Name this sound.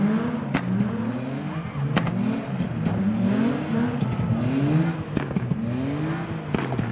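car engine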